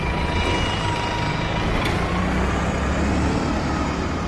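Street traffic dominated by a heavy road vehicle's engine running steadily. A thin high whine fades out about two and a half seconds in, and there is a single sharp click near the middle.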